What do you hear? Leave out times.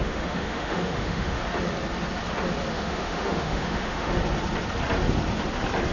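Steady noisy roar of a tin-ore gravity-separation plant at work: running machinery with rushing water.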